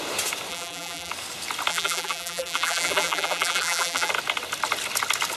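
Hooked crucian carp splashing at the water's surface as it is played in, a quick run of splashes starting about one and a half seconds in and loudest in the second half.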